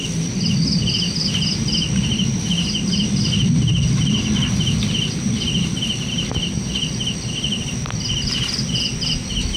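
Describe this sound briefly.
Crickets chirping in a steady, even rhythm over a constant high insect whine.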